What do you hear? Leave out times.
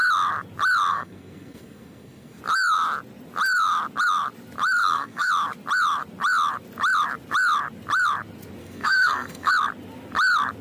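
Zebra dove (perkutut) cooing.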